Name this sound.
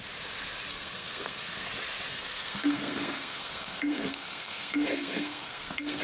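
frying rice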